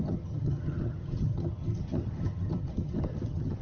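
Screwdriver turning a small screw out of an electric kettle's plastic base, with the base handled in the hands: a run of faint, irregular clicks and scratches, over a steady low hum.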